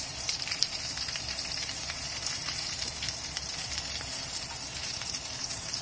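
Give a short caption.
Oil sizzling and crackling steadily as pieces of meat pan-fry in a nonstick pan, with a few sharper pops.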